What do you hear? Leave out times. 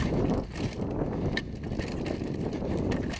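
Downhill mountain bike ridden fast over a rooty dirt trail, heard from a camera mounted on the bike: tyres crunching over dirt and roots, and the bike rattling with many short knocks over the bumps, over a steady rush of wind on the microphone.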